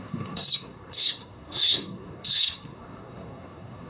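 Swallow nestling chirping from its nest: four short, high calls about half a second apart, then it falls quiet.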